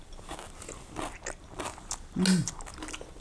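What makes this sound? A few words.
chewing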